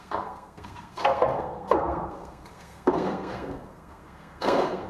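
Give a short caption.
Long wooden boards knocking and clattering against a wall and floor as they are handled and stood on end.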